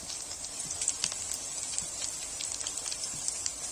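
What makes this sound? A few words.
frying oil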